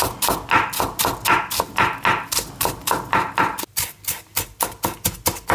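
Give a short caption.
Chef's knife chopping red onion on a wooden cutting board.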